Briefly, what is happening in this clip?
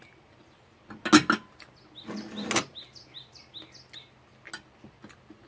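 Metal spoon and chopsticks clinking and knocking against ceramic bowls and a glass cup while eating.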